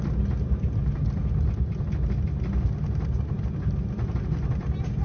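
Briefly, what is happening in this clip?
Cabin noise of an Embraer 190 jet airliner landing and rolling out on the runway: a steady, loud low rumble of its twin GE CF34 engines and airflow.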